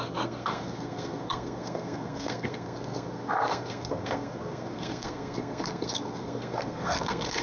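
Close-miked chewing of gwamegi, a half-dried, oily herring or saury, by a man: soft wet smacks and scattered mouth clicks as he works the chewy fish, with a few louder smacks here and there.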